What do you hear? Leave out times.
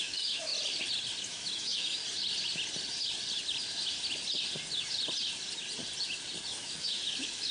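A dense chorus of small birds chirping without a break.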